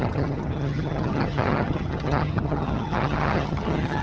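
Wind rushing over the microphone of a downhill mountain bike at speed, with the tyres and bike rattling over a rough dirt trail. The rush is steady, with a few short surges of hiss.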